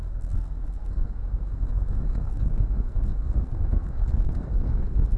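Towed dune buggy rolling along the road: a loud, steady low road rumble with irregular light rattling and knocking from the buggy's loose body and running gear.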